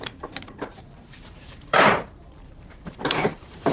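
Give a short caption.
Hand ratchet pipe threader being worked on a steel pipe held in a pipe vise.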